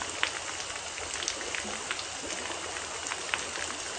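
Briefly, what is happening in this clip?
Creek water flowing: a steady wash with many small ticks and drips.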